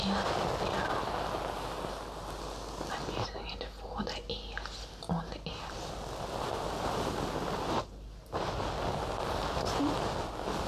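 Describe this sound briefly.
A small plush owl toy brushed and rubbed over the ears of a binaural microphone.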